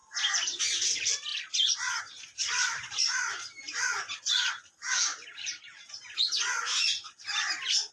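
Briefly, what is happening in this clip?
Alexandrine parakeets calling nonstop: a dense run of short, rapid squawks and chirps with hardly a pause.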